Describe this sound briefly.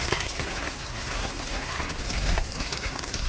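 Gravel crunching under walking feet and pushchair wheels on a path.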